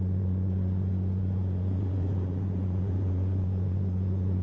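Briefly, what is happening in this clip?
Cabin drone of a Bombardier Dash 8 Q400 in flight, from its PW150A turboprops and six-bladed propellers, heard from a window seat beside the propeller. It is a loud, steady low hum.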